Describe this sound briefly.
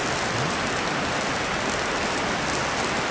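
A mountain stream flowing, a steady even rush of water with no breaks.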